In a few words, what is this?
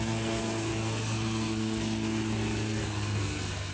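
bus engine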